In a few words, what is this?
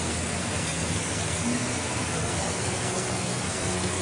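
waterfall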